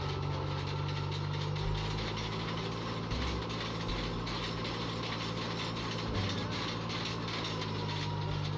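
Tractor diesel engine running steadily on a tractor-mounted post-hole auger rig, with a faint steady whine above the engine note.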